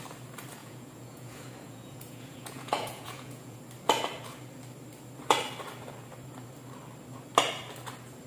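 A metal utensil clinks against kitchen dishes four times, sharp knocks with a short ring, a second or two apart from about two and a half seconds in, over a low steady hum.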